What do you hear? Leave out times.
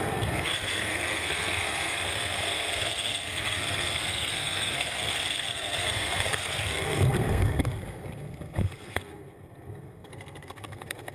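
Aircraft noise at the open jump door.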